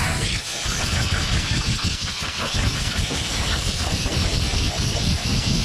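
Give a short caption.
An orbital sander spins down.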